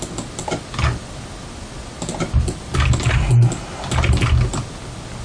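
Computer keyboard keys and mouse clicks tapping in short irregular clusters, loudest around two and a half to four seconds in.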